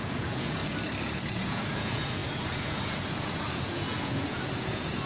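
Road traffic noise: a steady mix of car engines and tyres from passing vehicles, a little louder about a half to one and a half seconds in.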